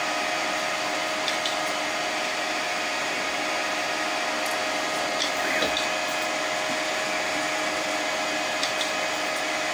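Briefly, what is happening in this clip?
Large gantry 3D printer running mid-print: a steady whir of fans and motors with a constant hum.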